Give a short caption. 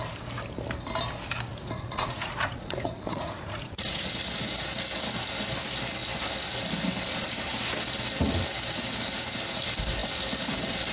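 A spoon clinking and scraping in a stainless steel bowl, tossing chicken wings in olive oil.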